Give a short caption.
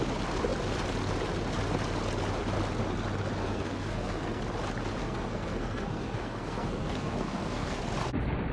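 Water from a large fill hose gushing into a swimming pool, a steady splashing rush on the pool's surface.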